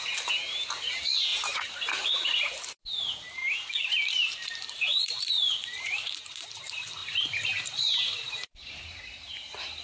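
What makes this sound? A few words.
ferret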